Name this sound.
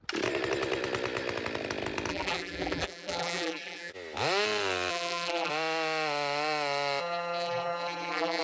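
chainsaw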